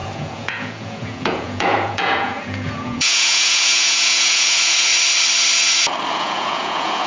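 A few sharp taps of a chisel trimming a dowel on a wooden lid, then a handheld drill spinning a sanding disc on the lid: a loud, high whir for about three seconds from midway, dropping to a lower, quieter grind near the end.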